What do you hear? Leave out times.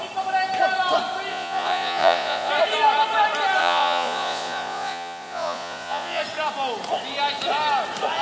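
Several voices shouting and calling out over one another without a break, from people around the cage during the fighters' ground exchange.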